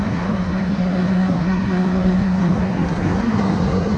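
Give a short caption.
Snowmobile engine running under throttle through deep powder, a steady drone whose pitch wavers, dipping briefly a few times as the throttle eases and comes back on.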